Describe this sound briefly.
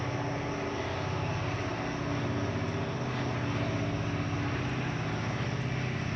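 A steady low drone from an engine running, wavering slightly in pitch with no clear rise or fall.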